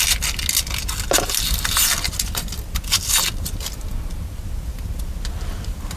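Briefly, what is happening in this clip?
Knife slicing pork belly on a wooden cutting board: faint, scattered taps and scrapes.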